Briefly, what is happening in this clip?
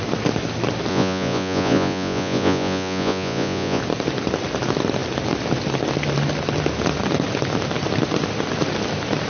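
Steady rain falling on lake water and the surrounding foliage, with single close drops tapping sharply here and there.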